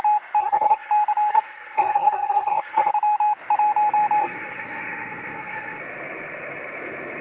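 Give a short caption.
Morse code.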